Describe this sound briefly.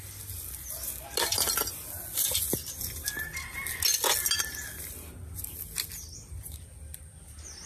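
Brick chunks and rubble knocking and clattering against a metal pot as they are lifted out by hand.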